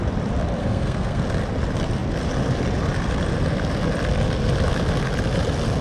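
Busy city street ambience: a steady low rumble of traffic and general street noise.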